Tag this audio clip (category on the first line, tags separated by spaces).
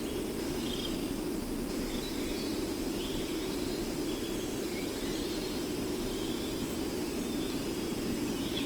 Soundscapes > Nature
raspberry-pi modified-soundscape sound-installation phenological-recording field-recording weather-data nature Dendrophone natural-soundscape soundscape data-to-sound artistic-intervention alice-holt-forest